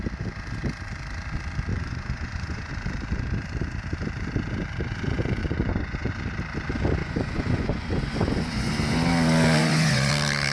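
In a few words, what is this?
quad engine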